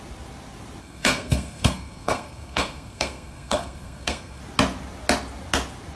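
A cat's paw slapping against a person's open hand, about a dozen short, sharp slaps at roughly two a second, starting about a second in.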